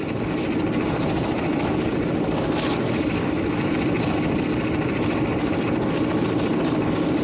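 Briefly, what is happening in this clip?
An EMD 567-series Roots-blown two-stroke diesel locomotive engine running steadily while the train is under way, heard close up from the locomotive's roof.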